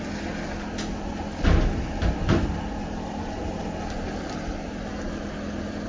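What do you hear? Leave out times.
A handheld butane blowtorch burning steadily over a low steady hum.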